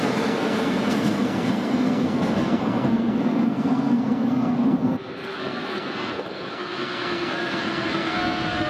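Moscow metro train accelerating out of the station: loud wheel and running noise with a motor hum rising slightly in pitch. About halfway through it drops abruptly to a quieter tunnel rumble, with thin whining tones from another train approaching near the end.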